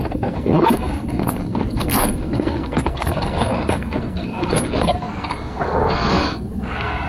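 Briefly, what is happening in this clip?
Clicks, knocks and scraping of fishing gear being handled.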